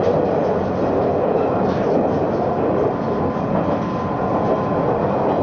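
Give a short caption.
KiHa 100 diesel railcar running along the track: a steady rumble with wheel clicks over the rail joints, and a faint whine that climbs slowly in pitch.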